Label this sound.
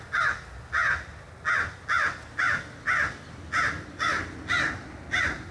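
crow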